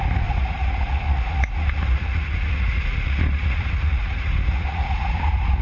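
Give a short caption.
Motorcycle cruising at steady road speed, heard through a camera mounted on the bike: constant wind rush on the microphone over the engine and tyre noise.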